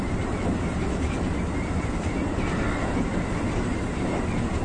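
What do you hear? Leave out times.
Keikyu electric commuter train running at speed, heard from inside the driver's cab: a steady rumble of wheels on rail with a few rail-joint knocks.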